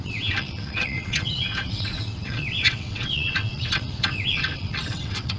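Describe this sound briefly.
A songbird chirping a short stepped phrase over and over, over a low steady hum.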